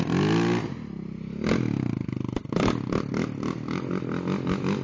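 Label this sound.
ATV engine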